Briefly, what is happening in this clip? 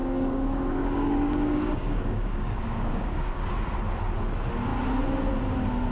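A car's engine under hard driving on a race track, heard onboard over a steady low rumble of wind and road noise.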